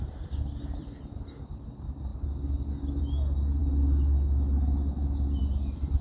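Outdoor ambience: a steady low rumble, with small birds chirping faintly now and then.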